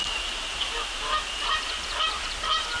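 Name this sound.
animal call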